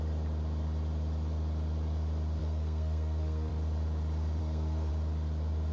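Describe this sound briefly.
Baumalight TRL620D mini skid steer's engine running steadily with a strong low hum while it drives a hydraulic auger boring a post hole into the ground.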